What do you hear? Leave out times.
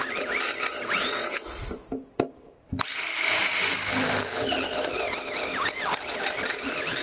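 Power drill running a step bit through an aluminum insert, with a wavering high-pitched squeal from the bit cutting the metal. It runs in two long bursts.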